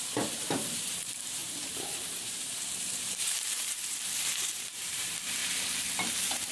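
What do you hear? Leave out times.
Sliced onions and bell peppers sizzling in a hot cast-iron skillet on a gas grill. The sizzle starts suddenly as the onions hit the pan. Scattered clicks and scrapes come from tongs stirring against the iron.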